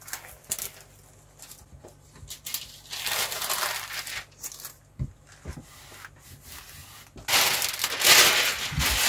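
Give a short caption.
Rough carpet being handled and rubbed against a plywood panel.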